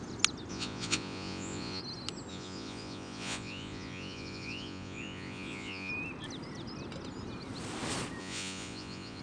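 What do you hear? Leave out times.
Small birds chirping and singing in quick repeated trills over a steady low outdoor hiss.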